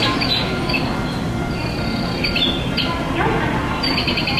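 Recorded birdsong from a station's audio guidance system, a looped sound sign that helps blind passengers find the stairs. It plays short high chirps, with a quick run of them near the end, over the station's steady background noise.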